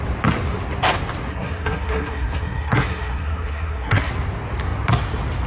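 A basketball bouncing on an asphalt court: five sharp, irregularly spaced bangs over a steady low background noise.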